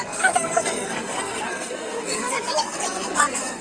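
Crowd chatter: many people talking at once, with nearer voices rising over the babble.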